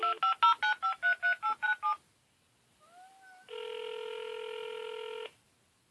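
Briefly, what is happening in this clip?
A phone call being placed.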